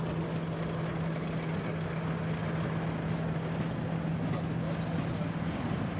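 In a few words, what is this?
diesel locomotive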